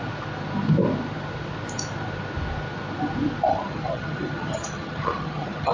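A few faint computer mouse clicks, spaced a second or more apart.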